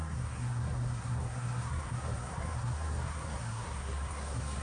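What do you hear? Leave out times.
Steady low hum of a running motor, with no change in pitch.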